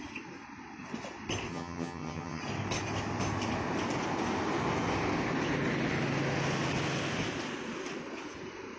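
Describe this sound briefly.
Passenger train coaches rolling past close by, wheels clacking over the rail joints.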